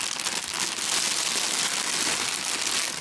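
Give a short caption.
Thin plastic bag film crinkling and rustling continuously, a dense spray of fine crackles that rises and falls only a little.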